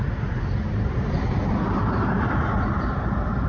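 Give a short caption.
A car passing through the intersection.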